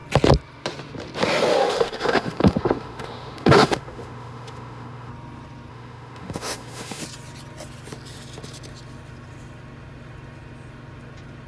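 Knocks and rustling as a Cricut cutting machine's plastic body is handled and tipped over, with two sharp thumps in the first four seconds. After that only a low steady hum remains.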